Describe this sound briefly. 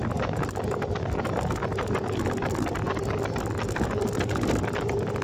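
Motorcycle riding at road speed: a steady low engine hum under constant wind rush on the microphone.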